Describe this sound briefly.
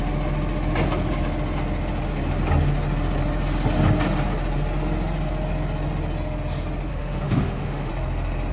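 Side-loader garbage trucks at work: the diesel engine runs and revs as the hydraulic arm lifts and empties wheelie bins, with scattered knocks of the bins and arm and short hisses of air.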